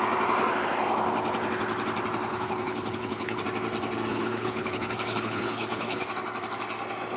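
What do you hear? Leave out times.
Rice combine harvester running steadily as it works the paddy, a continuous engine hum with a steady pitch.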